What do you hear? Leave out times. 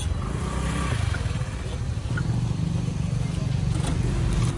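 Street traffic: motorbike and car engines running, with a few sharp clicks.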